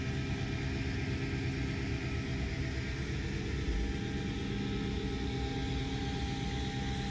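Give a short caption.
Sasso K600 CNC stone router's spindle running steadily while its water-cooled finger bit cuts a sink opening in a Lapitec sintered-stone slab: a constant machine hum with several held tones over a grinding, splashing hiss.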